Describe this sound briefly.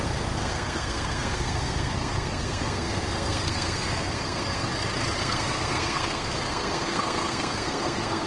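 Class 37 diesel locomotive pulling away close by.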